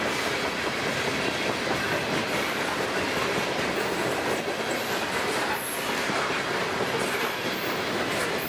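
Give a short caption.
Freight cars of a fast manifest train rolling past close by at speed: steady, loud wheel-on-rail noise.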